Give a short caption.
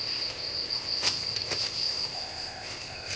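A steady high-pitched insect trill runs on unbroken.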